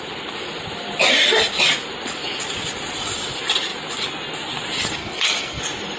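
Hand kneading soft, sticky pizza dough in a stainless steel bowl: quiet squishing with a few sudden slaps and knocks, the loudest a sharp knock near the end.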